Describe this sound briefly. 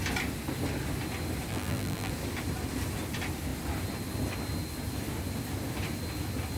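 Southern 4501, a 2-8-2 steam locomotive, running at speed, heard from inside its cab: a steady low rumble with occasional sharp clicks.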